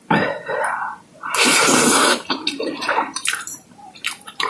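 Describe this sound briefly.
Close-miked mouth sounds of eating spicy instant noodles: several short, breathy slurps with wet smacking and chewing clicks between them.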